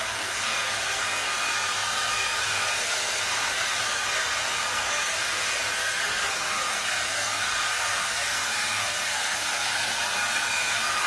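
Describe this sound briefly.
Hand-held hair dryer running steadily: a constant rush of air with a faint steady whine.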